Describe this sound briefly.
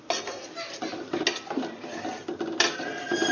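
Kitchen clatter of a metal pan and utensils as cooking oil is poured into the heated pan, with a few sharp clinks. It starts after a brief silent gap.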